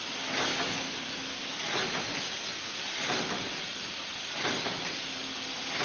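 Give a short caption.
Automatic wire-forming machine running as it bends wire into pail handles, with a steady hiss and a fast, regular clatter of knocks from its forming tools.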